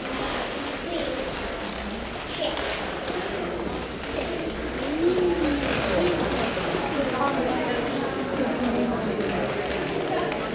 Rijeka, Croatia, Night Of Museums - The Museum Night 2017 - Rijeka - Pomorski i povijesni muzej Hrv. prim.
Night Of Museums 2017